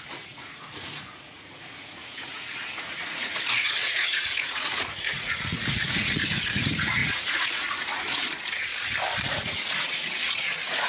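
Hot Wheels Rodger Dodger 2.0 die-cast car rolling down a gravity race track, its wheels making a steady rushing hiss that builds over the first few seconds. A lower rumble comes in partway through, with a few sharp clicks.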